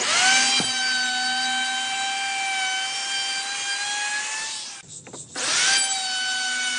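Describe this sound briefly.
Electric plunge router cutting rounded grooves into a wooden board, with a high whine from the spinning bit.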